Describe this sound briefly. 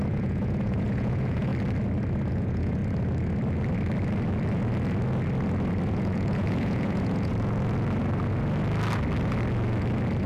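Motorcycle engines running steadily on a group ride, with wind rushing over the microphone.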